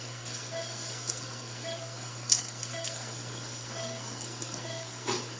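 Operating-room patient monitor beeping a short steady tone about once a second, over a steady low hum, while metal surgical instruments click and clink as a suture is worked with a needle holder; a sharp metallic click about two and a half seconds in is the loudest sound.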